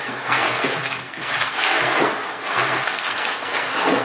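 Clear plastic wrapping crinkling and bag fabric rustling as items are handled and pulled from a travel bag, loudness rising and falling unevenly.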